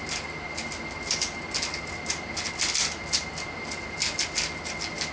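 A plastic 3x3 speedcube being turned by hand as a scramble is applied. Its layers give a quick, uneven run of light clicks and clacks as they snap round.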